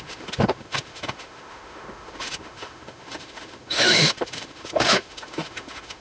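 Wood and tools being handled while a plywood cabinet is assembled: scattered light knocks and clicks, with a short scraping rasp about four seconds in and a shorter one about a second later.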